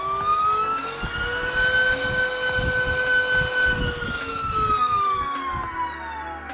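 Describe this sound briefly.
Diatone TOKA 2207.5 2650KV brushless motor spinning a 5-inch three-blade prop on a thrust stand, through a full throttle ramp.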